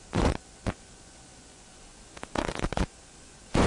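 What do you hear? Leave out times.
Steady static hiss from an analog FPV video downlink, broken by many loud bursts of static as the video signal from the racing quad breaks up. A faint wavering tone runs under the hiss.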